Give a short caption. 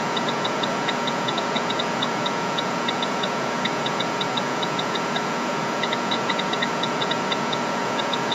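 Thumbs typing on a mobile phone.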